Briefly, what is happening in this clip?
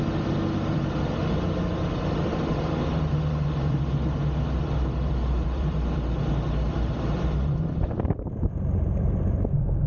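Rocket kit plane's piston engine and propeller heard from inside the cockpit with rushing wind, through the approach and landing roll. The engine's pitch shifts down and up a few times as power is changed.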